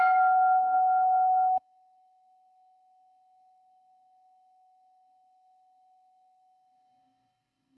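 A meditation bell struck once to open a minute of silent prayer, ringing at one steady pitch. It is loud for about a second and a half, then drops suddenly to a faint ring that fades out over the next five seconds.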